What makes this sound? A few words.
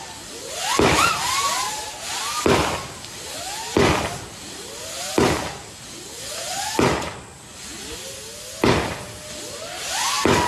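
fireworks cake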